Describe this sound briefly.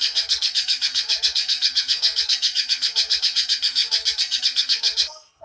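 Eurasian tree sparrow chattering, from a bird-training recording meant to teach young long-tailed shrikes: repeated high, falling, rattling calls.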